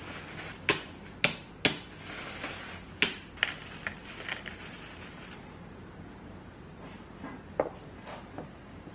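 Plastic bag crinkling while brittle dalgona honeycomb toffee is broken and shaken out of it onto an iced latte, with several sharp cracks. The crinkling stops suddenly, leaving a few light taps and knocks.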